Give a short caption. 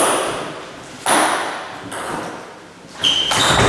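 Celluloid-type table tennis ball clicking off the bats and the table during rallies: a string of sharp, quick knocks with short pauses between points.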